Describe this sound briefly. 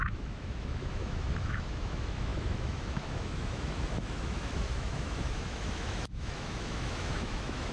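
Steady roar of a high waterfall's water cascading down over boulders, mixed with wind buffeting the microphone.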